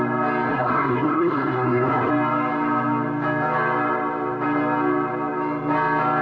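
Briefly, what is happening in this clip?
Church bells ringing, several bells struck one after another so that their ringing tones overlap in a continuous peal.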